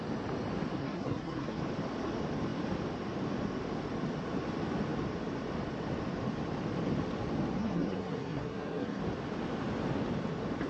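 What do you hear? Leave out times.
Steady driving rumble of a Chevrolet Colorado ZR2 AEV Bison pickup moving along a sandy dirt track: tyre and wind noise.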